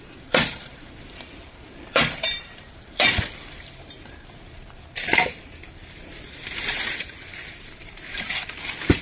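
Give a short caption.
Firewood being chopped.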